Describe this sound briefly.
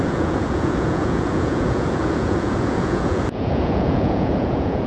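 Steady rushing noise of a large river running high and fast over rocks.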